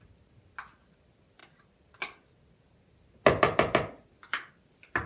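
Scattered clicks and knocks of hands and a utensil working butter in a mixing bowl, with a quick run of about five louder knocks about three and a half seconds in.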